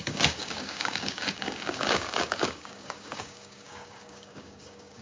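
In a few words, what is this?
plastic bag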